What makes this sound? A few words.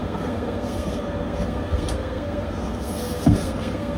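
hum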